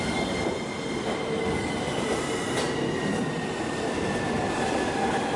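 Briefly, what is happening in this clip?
E231-series electric commuter train pulling out of the platform and accelerating.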